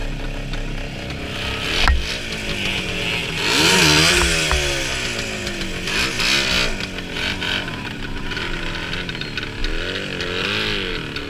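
Several small two-stroke scooter engines revving up and down through mud, the rider's own engine close and others behind it, with the pitch swelling and falling again and again. A single sharp knock comes about two seconds in.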